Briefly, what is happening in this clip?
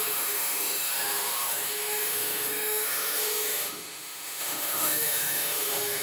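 DeWalt angle grinder with a thin cut-off wheel slicing through the old sheet-steel quarter panel of a 1930 Ford roadster: a steady high motor whine that sags in pitch as the wheel bites into the metal and recovers as the load eases.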